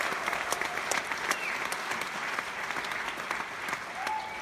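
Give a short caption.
Theatre audience applauding, with a few cheers over the clapping.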